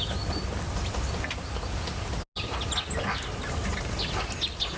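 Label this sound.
birds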